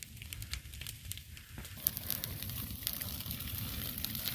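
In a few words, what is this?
wildfire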